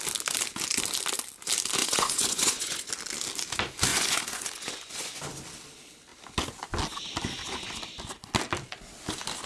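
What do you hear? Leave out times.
Plastic shrink wrap crinkling and tearing as it is cut and peeled off a DVD case, with scattered sharp clicks from the plastic case being handled.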